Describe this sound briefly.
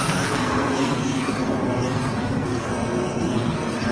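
Maverick Strada RX radio-controlled car driving on tarmac: its electric motor and gears whine, rising and falling in pitch as it speeds up and slows, over tyre noise, with a few sharp knocks.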